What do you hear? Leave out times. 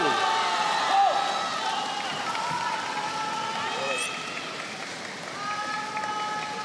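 Arena crowd shouting and chanting between points.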